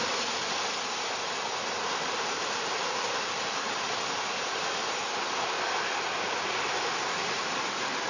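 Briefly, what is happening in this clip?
A passenger train of double-deck coaches hauled by a locomotive passing close at speed.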